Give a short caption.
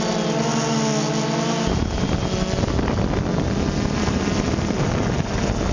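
Multirotor drone's electric motors and propellers buzzing steadily, with wind rushing on the onboard microphone.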